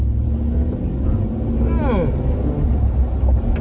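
Steady low rumble of an SUV's engine and road noise heard inside the cabin while driving, with a faint, brief vocal sound about halfway through.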